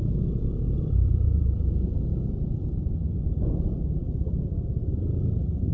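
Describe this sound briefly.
Yamaha Aerox 155 scooter's liquid-cooled single-cylinder four-stroke engine running as it rides slowly in city traffic: a steady low rumble that swells and eases a little with the throttle.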